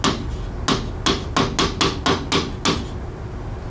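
Pen tip tapping and clicking against a display screen while handwriting a short note: about nine sharp, unevenly spaced taps over roughly three seconds, then quiet room tone.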